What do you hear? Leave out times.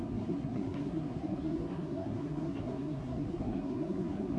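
A cat purring close by, a steady low rumble that never lets up.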